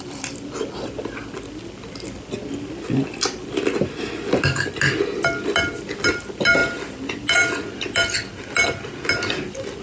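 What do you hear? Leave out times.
Close-miked chewing of crispy fried chicken salad.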